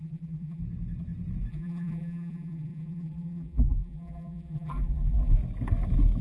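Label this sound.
engine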